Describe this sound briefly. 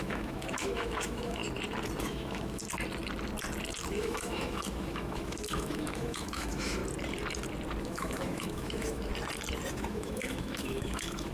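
A person chewing food close to the microphone: a steady run of short wet mouth clicks and smacks.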